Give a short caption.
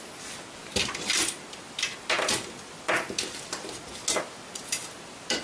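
Straight pins clinking as they are laid down in a small pile on the table, with light rustling of fabric.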